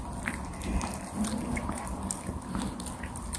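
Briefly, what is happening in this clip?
Maltese dog gnawing a hard stick chew treat: an irregular run of small crunching clicks and bites.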